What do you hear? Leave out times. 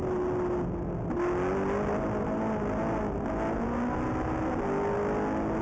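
Ferrari 458 Italia's V8 engine driven hard, heard from inside the cabin: loud, its note climbing and falling over and over as the car accelerates, lifts and brakes around the track.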